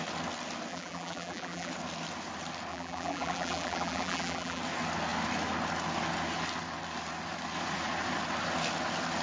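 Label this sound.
lawn mower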